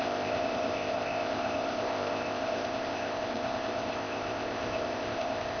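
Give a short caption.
Film projector running steadily: motor and cooling fan whirring, with a constant high-pitched whine.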